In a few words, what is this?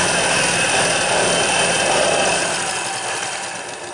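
sewing machine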